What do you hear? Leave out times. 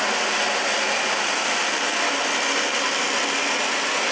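Dyson DC25 Ball upright vacuum cleaner running steadily while pushed back and forth over carpet, a constant whirring motor noise.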